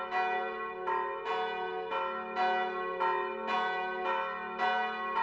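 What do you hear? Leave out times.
Full peal of three swinging church bells, tuned F-sharp and A-sharp with the third unknown, all ringing together.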